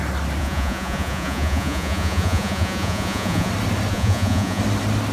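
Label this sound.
combine harvester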